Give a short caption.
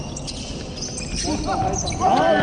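Basketball being dribbled on a hardwood gym floor.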